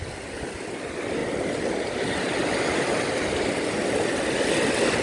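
Small waves washing over a rocky shore, with wind on the microphone: a steady wash that grows a little louder.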